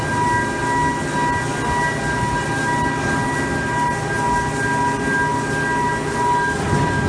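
Steady machinery noise from pipe welding equipment, a low rumble under a constant high-pitched whine; the lowest of the whine's tones drops out about six and a half seconds in.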